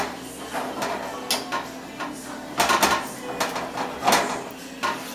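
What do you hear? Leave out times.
Metal spoon stirring a red wine sauce in a skillet, scraping and clinking against the pan in several quick runs of strokes.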